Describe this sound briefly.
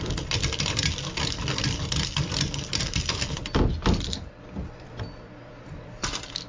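Hand deburring tool with a swivel blade scraping around the inside rim of a copper tube end on an evaporator coil: a rapid, rasping scrape and click.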